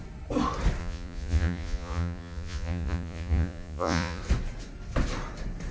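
Burpees on a rubber gym mat: dull thuds of hands and feet landing on the floor, with a few short, effortful voiced exhales falling in pitch.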